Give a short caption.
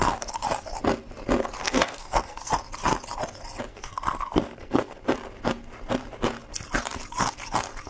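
Hard ice being bitten and crunched between the teeth: a dense run of crackling crunches.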